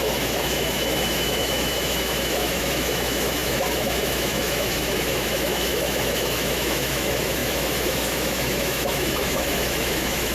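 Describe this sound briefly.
Steady bubbling and trickling of aquarium water from the tank's filtration and aeration, over a constant low electrical hum.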